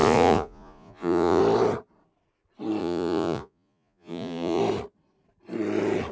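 Bear roaring five times in a row, each roar lasting under a second with short silent gaps between; the first is the loudest.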